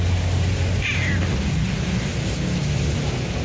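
A cat gives one short, high mew that falls in pitch, about half a second in, over a low steady rumble.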